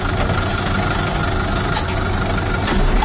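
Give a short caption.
Hyundai HD120SL crane truck's diesel engine idling steadily.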